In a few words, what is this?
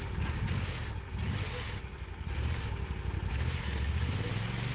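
power trowel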